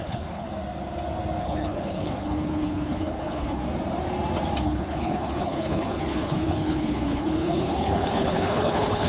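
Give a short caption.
Case TV450 compact track loader running under load as it pushes and grades dirt, its engine and drive whine rising and falling in pitch as the load changes.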